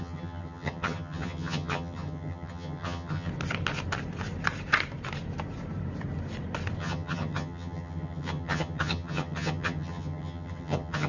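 Tarot cards being shuffled by hand: a continuous stream of light, irregular card clicks over a low steady hum.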